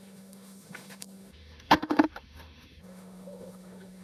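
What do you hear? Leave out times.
Stones dropped by hand into a plastic bucket already holding stones, clattering in short sharp knocks.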